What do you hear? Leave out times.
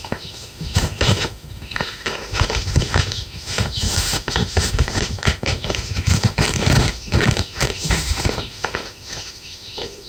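A sheet of paper being folded and creased by hand, rustling and crackling in irregular short bursts.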